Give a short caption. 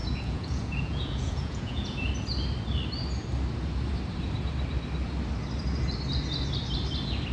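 A songbird singing quick series of high notes that step down in pitch, in two spells with a short gap between them, over a steady low rumble of outdoor background noise.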